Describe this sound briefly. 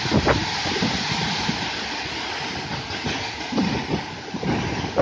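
Wagon tippler machinery and coal wagons at work.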